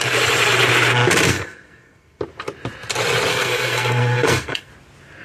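Cordless drill/driver driving screws into the plastic case of a solar fence energizer: two runs of the motor, each about a second and a half long and each ending in a sharp click.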